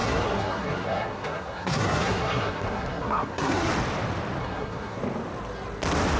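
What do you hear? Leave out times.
Cylinder firework shells bursting overhead.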